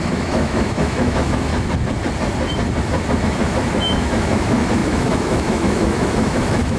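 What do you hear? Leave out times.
HSB steam locomotive 99 7234-0, a metre-gauge 2-10-2 tank engine, pulling away.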